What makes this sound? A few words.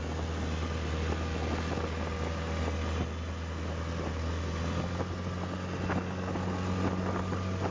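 outboard motor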